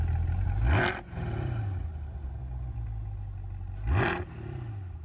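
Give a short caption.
Chevrolet C8 Corvette's 6.2-litre V8 with the NPP performance exhaust starting in sport mode. It catches with a loud flare and settles into a steady idle.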